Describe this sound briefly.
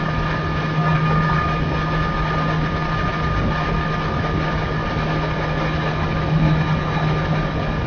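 Sport motorcycle cruising steadily in sixth gear at about 73 mph: a steady engine drone over wind and road noise.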